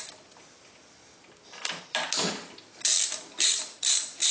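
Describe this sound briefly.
Hand socket ratchet clicking in short bursts as the alternator's base bolts are loosened.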